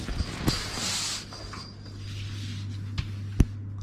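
Sheets of paper and plastic-sleeved sticker packs being handled and shuffled by hand: rustling, with a few light taps and one sharp click near the end, over a steady low hum.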